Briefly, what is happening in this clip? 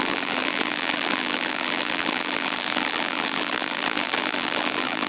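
Automatic pickle jar filling machine and its jar conveyor running: a loud, steady mechanical whir with a constant hum.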